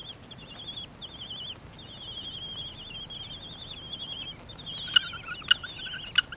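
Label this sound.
kestrel chick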